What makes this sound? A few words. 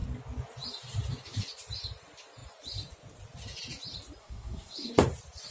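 bird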